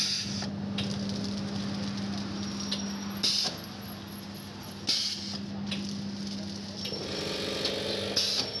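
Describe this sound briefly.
Automatic pneumatic pouch packing machine running.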